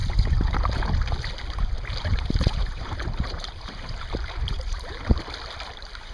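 Kayak paddle strokes splashing and dripping in calm shallow water, with wind rumbling on the microphone and a louder thud about five seconds in.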